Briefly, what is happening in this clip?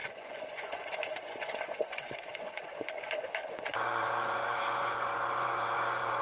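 Underwater crackle of scattered clicks.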